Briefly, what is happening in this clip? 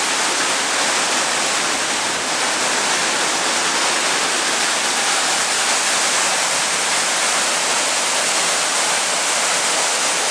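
Loud, steady rush of flowing river water, unbroken throughout.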